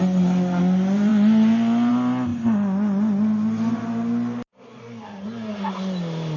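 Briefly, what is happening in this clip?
Rally cars on a tarmac stage, one after another with sudden cuts between them, engines revving hard and dropping in pitch on each gear change or lift-off.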